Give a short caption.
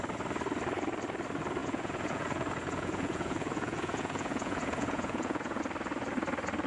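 Boeing CH-47 Chinook tandem-rotor helicopters hovering and lifting off: loud, steady rotor chop mixed with the running of their twin turboshaft engines.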